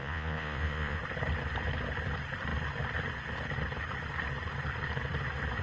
Sound effects > Objects / House appliances
A looping version of a recent hydrophone recording requested by a fellow member.
water, tap, hydrophome, bathrrom, sink